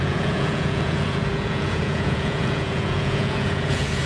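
Mobile crane's diesel engine running steadily with an even drone.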